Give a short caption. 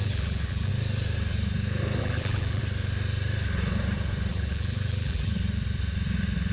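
Honda CB500X's parallel-twin engine running steadily as the motorcycle is ridden along.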